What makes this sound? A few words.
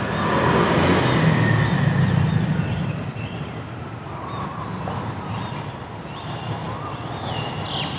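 traffic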